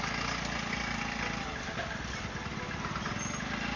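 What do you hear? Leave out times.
Busy market ambience: a steady low rumble with faint chatter of shoppers and stallholders.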